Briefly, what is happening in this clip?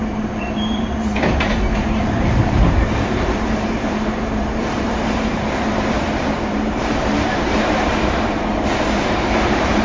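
Steady low hum from a London Underground Piccadilly line train, a 1973 Tube Stock car, standing at a platform.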